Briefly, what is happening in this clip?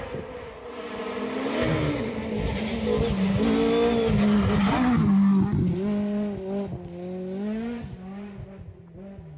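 Rally cars speeding past on a gravel stage, one after another.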